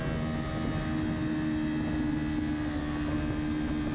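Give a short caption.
A Yamaha R3's parallel-twin engine pulling steadily at high revs from the rider's seat, with wind noise.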